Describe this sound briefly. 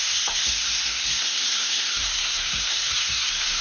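Raw shrimp sizzling loudly as they are spooned into hot oil in a frying pan: a steady frying hiss with a few faint spoon clicks.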